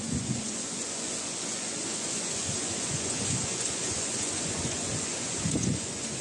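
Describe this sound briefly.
Light drizzle falling with a steady hiss while gusts of wind buffet the microphone in low rumbles.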